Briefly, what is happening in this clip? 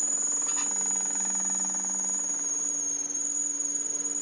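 Metal lathe turning a steel workpiece: the cutting tool gives a steady high-pitched squeal over the lathe's hum, and the pitch steps to a new note a few times as the cut changes.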